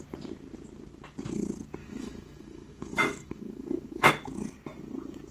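Domestic cat purring steadily, with two sharp clicks about two and a half and four seconds in.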